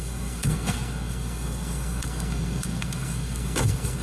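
A kick against the passenger-side junction box panel makes a sharp thump about half a second in, followed by a few light clicks and another knock near the end, over a steady low hum. The jolt brings the instrument lighting power back, a sign of the failing TNS relay built into the junction box.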